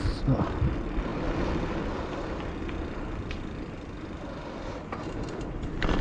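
Rolling noise of a bicycle ride: a steady rush of wind on the microphone and tyres on asphalt, with a few light rattles from the bike and a sharper knock near the end.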